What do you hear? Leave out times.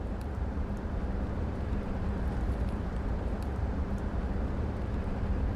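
Steady rumble of distant road traffic.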